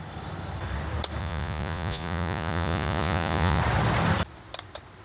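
A steady noise with a low rumble grows louder for about four and a half seconds and then stops suddenly. Through it and after it come sharp clicks as eggs are tapped open against a knife blade.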